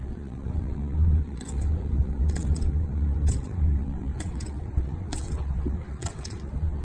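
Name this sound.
footsteps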